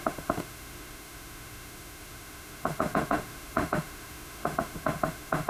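Homemade Morse straight key clicking as its magnet-returned bar is tapped down onto a metal washer contact. A few clicks right at the start, a pause of about two seconds, then quick clusters of clicks with short gaps between them: the key being used to send the word "hello" in Morse code.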